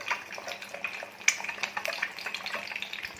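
An egg frying in hot oil in a frying pan: the oil sizzles and crackles steadily with many small pops, one sharper pop about one and a half seconds in.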